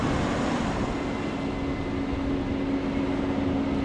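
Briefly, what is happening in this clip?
Large diesel harvest machinery running.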